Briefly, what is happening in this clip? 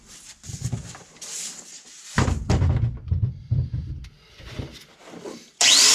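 A series of knocks and clatter.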